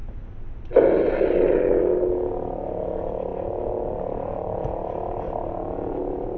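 Lightsaber sound board powering up: about a second in, a sudden loud ignition sound, then the steady electric hum of the saber idling. The sound comes from an NBv3 sound board in a Graflex 2.0 hilt.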